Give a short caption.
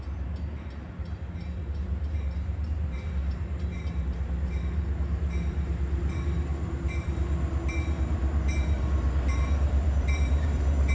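Metra MP36PH-3S diesel locomotive hauling a bilevel commuter train past at close range: a loud, steady low engine drone with its bell ringing at an even beat.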